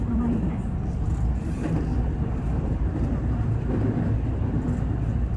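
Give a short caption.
JR West 221 series electric train running at speed, heard from inside the front car: a steady low rumble of wheels on rail and traction motors.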